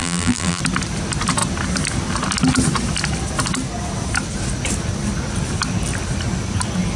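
Scattered light clicks and taps, with a small cluster about two and a half seconds in and a sharper click about a second later.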